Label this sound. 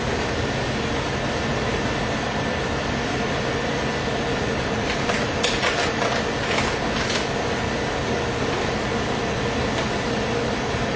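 machine hum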